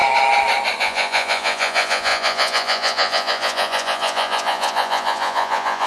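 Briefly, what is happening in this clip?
Garden-scale model steam locomotive chuffing in a quick, even beat as it runs along the track.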